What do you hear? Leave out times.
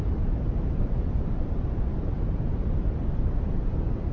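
Brown noise: a steady, deep hiss with most of its energy in the low end and little in the highs, without tones or changes.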